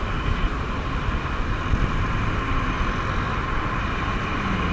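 Road traffic: cars passing close by, a steady noise of engines and tyres.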